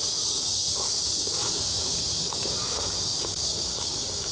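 Close chewing of a crisp sesame flatbread stuffed with steak and potatoes: scattered small crunches and mouth clicks over a steady high hiss that drops a little about two seconds in.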